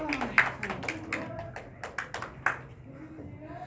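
Indistinct talking in a hall, with a few scattered hand claps.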